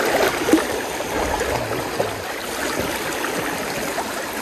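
Shallow stream water rippling and gurgling over a gravel riffle in a steady rush.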